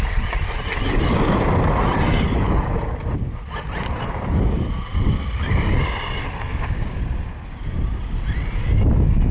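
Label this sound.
RC car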